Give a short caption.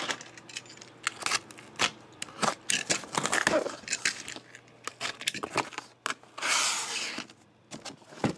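A cardboard shipping case being opened and emptied: many scattered knocks, scrapes and rustles of cardboard and shrink-wrapped boxes being handled and set down.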